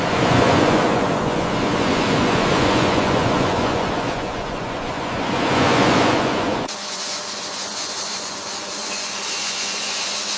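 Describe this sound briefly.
Sea surf washing in two slow swells.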